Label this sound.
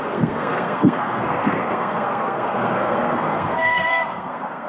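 steam locomotive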